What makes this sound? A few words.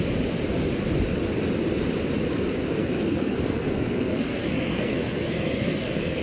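stream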